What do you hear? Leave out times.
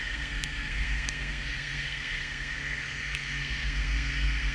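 Snowmobile engine running steadily under way, with a steady high whine over a low rumble and wind buffeting on the microphone.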